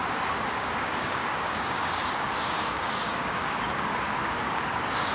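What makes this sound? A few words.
bird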